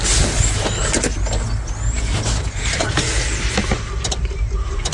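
Ford Transit 2.0 TDCi diesel failing to start on a jump starter: a couple of sharp clicks about a second in, over a faint low electric whirr, and the engine does not catch. The booster's ground clamp is connected too poorly.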